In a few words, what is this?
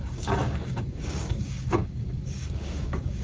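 kitchen utensils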